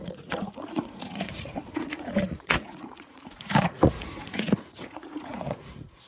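Black rhino chewing its food close up, with many irregular sharp clicks and wet mouth sounds.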